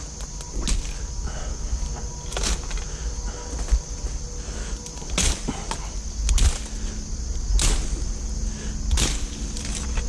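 A hand blade swung into brush and briars: about six sharp chopping strokes, a second or two apart, over low rumble from the camera being handled.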